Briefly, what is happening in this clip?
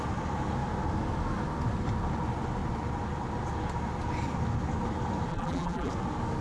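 A car driving: steady engine and road noise with a constant droning hum.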